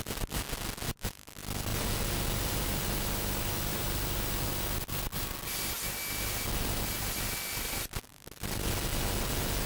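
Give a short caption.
Loud steady static hiss with a low electrical hum underneath, cutting out briefly several times.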